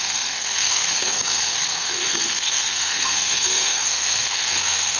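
Chopped onions, tomatoes, green chillies and ginger sizzling in hot oil in a non-stick kadai, a steady hiss as they roast for the masala.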